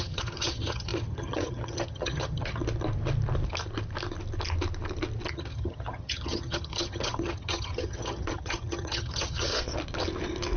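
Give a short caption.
Close-miked eating: a person chewing and biting crunchy fried food, with many small irregular crunches and mouth clicks.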